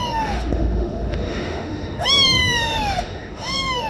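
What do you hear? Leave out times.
A stray cat meowing over and over.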